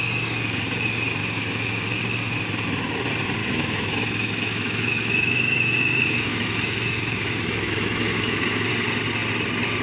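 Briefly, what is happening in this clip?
Hand tractor's small engine running steadily as it works a wet rice paddy. It grows a little louder as the machine comes closer.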